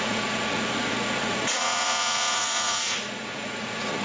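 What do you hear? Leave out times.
AC TIG welding arc on aluminum buzzing in short stretches.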